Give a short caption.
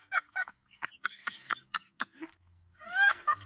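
White cockatoo imitating human laughter.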